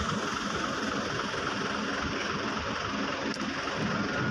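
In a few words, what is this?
truck engine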